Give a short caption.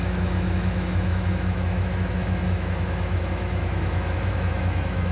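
Heavy diesel engine running steadily close by, a loud, even low drone that holds without change.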